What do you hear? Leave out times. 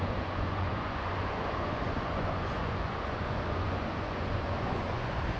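Steady low rumble and wind noise on the microphone, even throughout with no distinct events.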